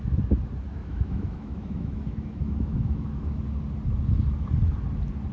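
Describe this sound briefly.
Wind buffeting the microphone.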